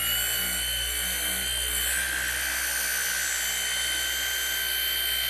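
Flex PXE 80 cordless mini polisher running steadily with a high whine, buffing correcting compound into the painted wing surface to cut off its coating.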